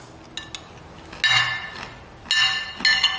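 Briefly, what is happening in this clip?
Close-up eating sounds.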